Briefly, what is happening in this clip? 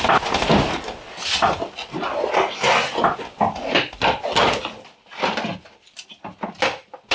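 Irregular knocks, clicks and rustling of car interior parts being handled and pulled out: a seat, carpet and plastic trim panels knocking and scraping against the body and floor.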